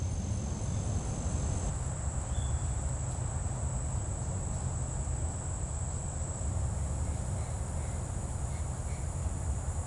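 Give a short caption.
Field insects trilling in steady, unbroken high tones.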